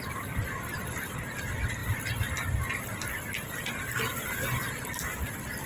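A few brief, high chirps from a group of smooth-coated otters, spread through the middle and later part, over a faint low outdoor rumble.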